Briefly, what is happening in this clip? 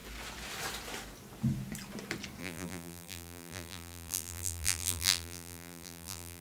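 Snow crab leg shells being cracked and pulled apart by hand.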